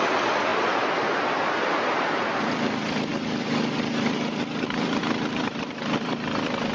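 Rushing river water, joined about two and a half seconds in by a boat's motor running steadily.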